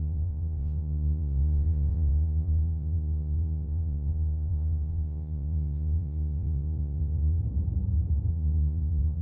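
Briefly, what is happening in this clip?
Car driving through city traffic: a steady low rumble of engine and road noise.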